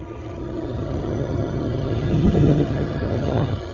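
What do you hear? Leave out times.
Warm air rushing out of a Chinese diesel air heater's wall outlet nozzle, with the heater blower's steady hum.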